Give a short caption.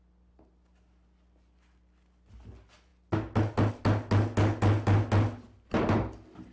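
A few sharp snips of side cutters clipping nail heads.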